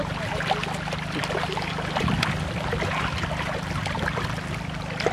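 Many catfish thrashing in shallow muddy water, making a continuous patter of small splashes and slaps, with a steady low hum underneath.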